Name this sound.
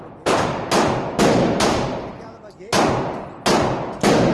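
gunshot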